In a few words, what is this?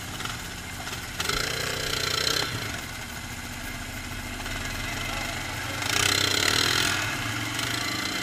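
ATV engine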